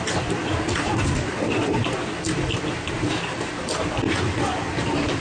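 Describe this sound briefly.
Close-up eating sounds of a man eating rice by hand: chewing and lip smacks.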